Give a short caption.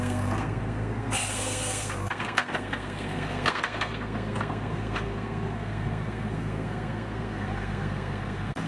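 Hydraulic excavator's diesel engine running steadily while it works a grapple saw attachment.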